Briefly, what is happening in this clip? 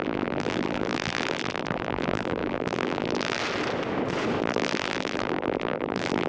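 Aerial fireworks going off without a break: a dense run of bangs and crackling.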